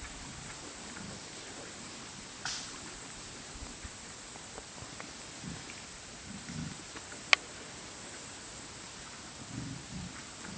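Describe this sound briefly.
Steady, high-pitched chirring of crickets, with soft, short low sounds from wild boar foraging in the undergrowth and a few sharp snaps.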